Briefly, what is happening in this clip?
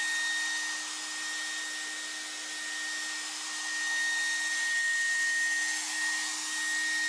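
Handheld hair dryer running steadily: a rush of air with a constant high whine. It swells and fades as it is moved back and forth over the front of a telescope tube.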